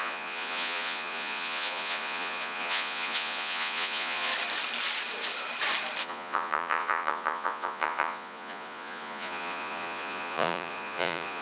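Kitchen prep at a counter: a steady hiss, then a quick run of about a dozen sharp knocks lasting under two seconds, then two louder single knocks near the end.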